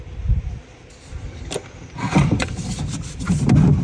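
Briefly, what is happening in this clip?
Handling of a wooden cabinet door and an EV charging cable: a few scattered knocks and rubs early on.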